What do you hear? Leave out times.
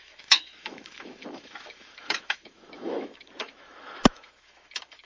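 Irregular knocks, clicks and rustles.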